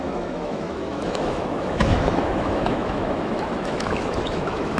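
Shallow river current rushing over stones, with wind buffeting the microphone and a sudden thump about two seconds in.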